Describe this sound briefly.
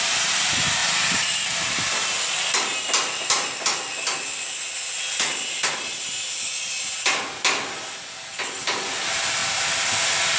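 Stick (arc) welding on a steel frame: the electrode's arc crackling and sizzling steadily, stopping and restarting a few times.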